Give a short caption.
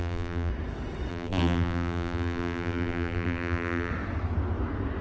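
CSX intermodal freight train rolling past, with the steady rumble of its wheels on the rails.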